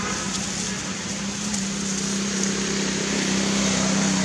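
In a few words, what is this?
motor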